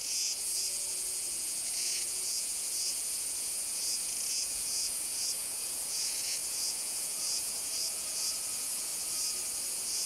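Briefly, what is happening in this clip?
Insects chirping in a dense, fast-pulsing high-pitched chorus that runs on without a break.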